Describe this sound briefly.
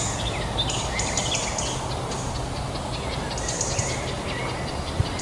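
Forest ambience: several songbirds singing and calling, short high chirping phrases overlapping throughout, over a steady low background noise.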